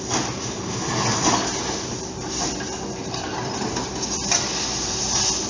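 Excavators running among concrete rubble: a steady diesel engine drone with irregular clanks and scrapes of steel and broken concrete, swelling louder about once a second.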